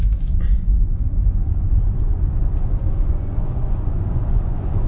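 Cabin noise of a Volkswagen ID.4 electric SUV on snow tyres accelerating hard from a standstill at full pedal. A low rumble of tyre and road noise swells within the first second, then stays loud and steady as the car gathers speed.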